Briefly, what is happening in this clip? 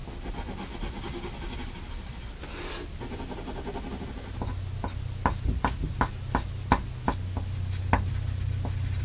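Pencil and pen strokes rubbing and scratching on drawing paper.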